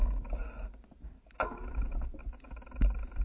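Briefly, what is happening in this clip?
Mountain bike ridden over rough ground, picked up by a bike-mounted GoPro.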